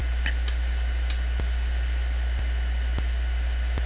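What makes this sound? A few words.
computer mouse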